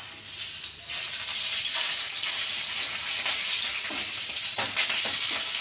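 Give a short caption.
Rohu fish roe hitting hot mustard oil in a metal kadai.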